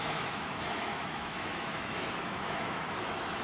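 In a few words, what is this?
engine room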